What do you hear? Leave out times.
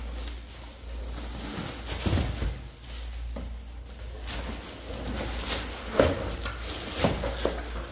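Crinkling plastic shrink wrap and rustling cardboard as wrapped boxes are handled and pulled from a shipping carton, with several sharp knocks of boxes and lids along the way.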